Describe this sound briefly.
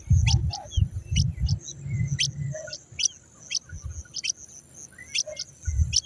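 Pipit nestlings begging.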